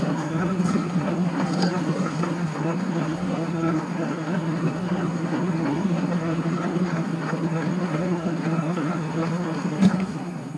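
Metal lathe running, its chuck spinning an off-centre aluminium block with a steady hum. About nine and a half seconds in it is switched off with a click and the hum dies away.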